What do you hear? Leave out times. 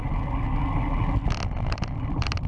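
Steady rush of wind over a handlebar-mounted camera's microphone, with road-bike tyres running on asphalt, as the bike rolls along in a racing pack.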